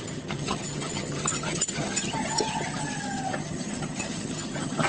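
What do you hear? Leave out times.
German Shepherd puppies whining faintly.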